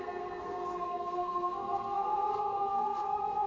Moscow Immaculate Conception Catholic Cathedral Novus Ordo part2
Moscow, Russia